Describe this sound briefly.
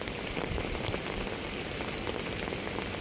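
Steady rain falling, with many single drops tapping sharply and unevenly over the constant patter.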